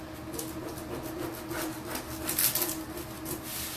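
A plastic-backed decor transfer sheet being rubbed down by hand, back and forth, as a run of short irregular swishes. Under it runs the steady hum of a heating system that is called extremely loud.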